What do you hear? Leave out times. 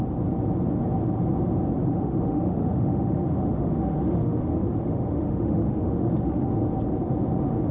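Steady road and engine noise inside a car cabin at highway speed, with a constant low hum.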